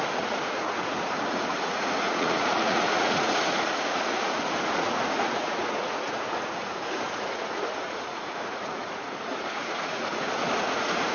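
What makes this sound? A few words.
waves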